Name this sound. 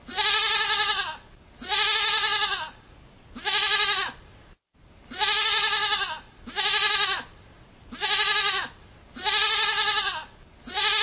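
goat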